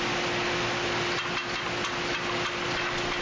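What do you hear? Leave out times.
Air-operated double-diaphragm pump feeding syrup through a filter press.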